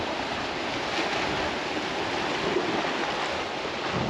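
Sea waves washing against shore rocks, a steady rushing noise, with wind buffeting the microphone.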